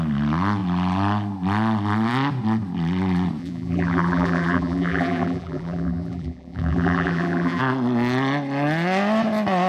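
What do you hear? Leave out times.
Rally cars at full throttle on a special stage, in several short takes. Engines rev hard up and down through gear changes.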